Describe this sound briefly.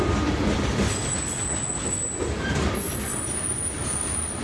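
Covered hopper cars of a CSX phosphate freight train rolling past, their steel wheels clattering steadily on the rails.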